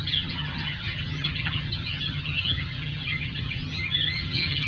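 Small birds chirping in short, scattered calls, with a steady low rumble underneath.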